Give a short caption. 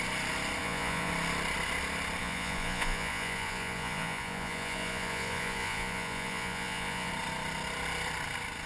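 BM Motard 200 supermoto's engine running on the move, its revs rising and falling several times as the rider works through the gears, with wind noise on the microphone.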